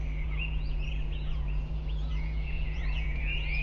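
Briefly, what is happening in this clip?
Many short, high chirps overlapping without a break, from birds at and around a goshawk nest where newly hatched chicks are being fed, over a steady low hum.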